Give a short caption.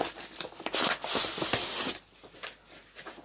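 Brown paper wrapping rustling and crinkling as it is pulled open by hand to take out a paperback book. It comes in irregular bursts.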